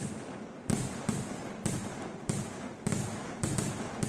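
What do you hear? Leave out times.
Kerala temple fireworks (vedikettu) going off in rapid succession.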